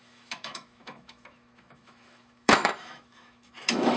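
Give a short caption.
Light clicks of a drill bit being changed in a drill press chuck.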